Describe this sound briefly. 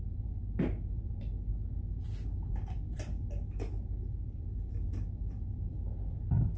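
Handling of a plastic squeeze bottle of salad dressing over a plate.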